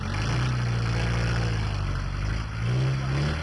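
Off-road 4x4 truck's engine running hard and revving, its pitch rising about half a second in and again near two and a half seconds in.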